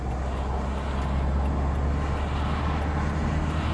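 Steady in-cabin noise of a car cruising on a motorway: a loud, even low drone from the engine and tyres on the road, heard from inside the car.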